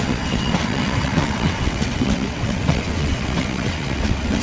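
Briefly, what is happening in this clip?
Red South West Trains electric multiple unit running along the platform.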